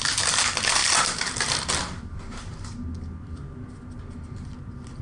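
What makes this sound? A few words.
plastic packaging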